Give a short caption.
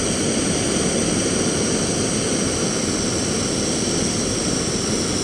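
Small gas torch burning with a steady hiss.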